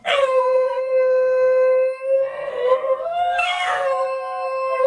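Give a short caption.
Two dogs howling together in long, drawn-out howls.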